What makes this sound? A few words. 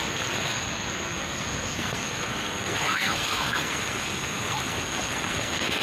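rain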